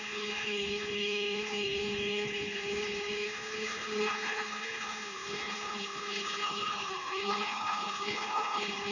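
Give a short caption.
Modified Toro garden tractor's engine running at high, steady revs while pulling a weight-transfer sled across dirt.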